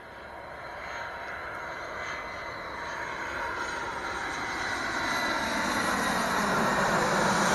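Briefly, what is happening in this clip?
Airbus A320-family twin-jet airliner on final approach with landing gear down.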